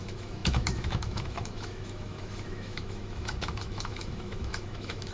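Typing on a computer keyboard: a run of irregular keystroke clicks as numbers are entered one per line.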